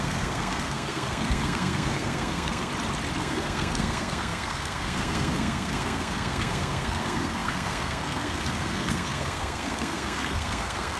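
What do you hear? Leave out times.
Shallow creek running over a stony bed: a steady rushing babble of water.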